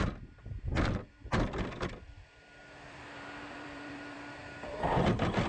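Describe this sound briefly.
Twin-motor Arrma Mojave RC car tumbling over grass after a crash at speed.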